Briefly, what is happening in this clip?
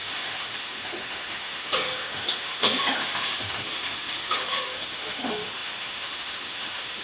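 Napa cabbage sizzling as it stir-fries in a large wok, with a spatula scraping and clattering against the pan now and then.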